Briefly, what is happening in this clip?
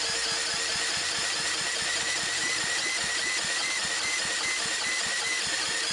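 Cordless drill cranking the single-cylinder engine of a 1950s Toro Sportlawn power reel mower, the engine catching and firing now and then as it is spun.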